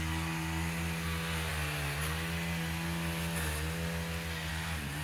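An engine running steadily at high speed, its pitch sagging briefly three times.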